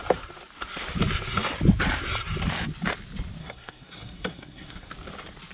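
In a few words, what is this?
ATV engine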